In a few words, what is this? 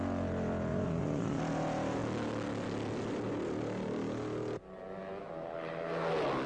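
motorcycle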